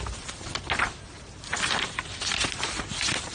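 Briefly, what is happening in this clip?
Pug puppy nibbling at the edge of a paper notebook.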